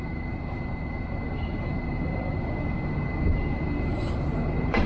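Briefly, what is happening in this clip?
Dubai Metro train standing at a station: the steady low hum of the car's equipment.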